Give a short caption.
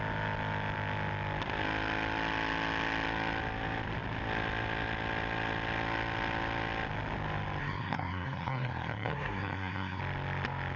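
Ducati 1198's L-twin engine at racing speed, rising in pitch through each gear with a short break at every change and dropping in pitch under deceleration.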